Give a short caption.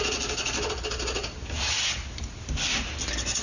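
White charcoal pencil scratching on black drawing paper in rapid short strokes, laying down and evening out white tone on a shaded sphere. Faint throughout.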